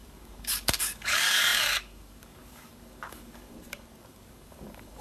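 Olympus SuperZoom 80G compact 35mm camera firing: a few small clicks and a sharp shutter click, then its built-in motor whirs steadily for just under a second. Faint handling clicks follow.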